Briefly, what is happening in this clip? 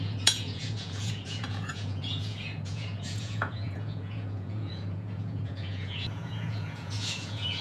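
A spoon clinks against a ceramic bowl and a steel kadai as ginger-garlic paste is scraped into the pan: a few sharp, separate clinks over a low steady hum.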